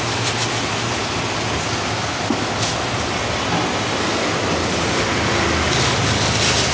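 Steady hiss with a low hum underneath, and faint rustles of dry green aquarium sand being sprinkled by hand into an empty glass tank. A single small click comes about two seconds in.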